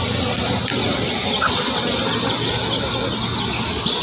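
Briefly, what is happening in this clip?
Honeybees humming over the open frames of a nuc box, a steady buzz, with a few light knocks.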